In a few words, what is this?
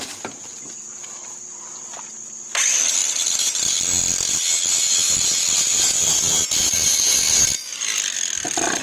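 angle grinder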